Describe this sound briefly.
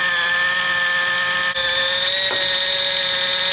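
Electric can opener sitting on top of a can.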